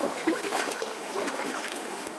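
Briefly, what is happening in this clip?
Water splashing and dripping as a fish gill net is pulled by hand out of a flowing river, many small sharp splashes over the steady rush of the current.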